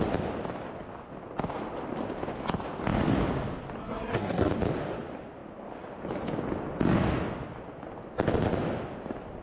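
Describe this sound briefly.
Fireworks going off without a break.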